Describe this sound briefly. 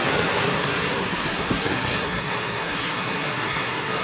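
MARC Penn Line train of bilevel passenger coaches going by and pulling away: a steady rush and rumble of wheels on rail that slowly fades as the cab car at its tail recedes.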